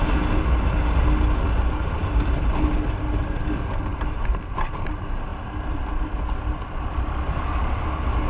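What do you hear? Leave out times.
Motorcycle engine running while riding at low speed, with wind rumble on the microphone.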